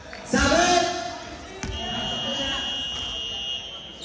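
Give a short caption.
Basketball game in a large gym hall with a wooden floor.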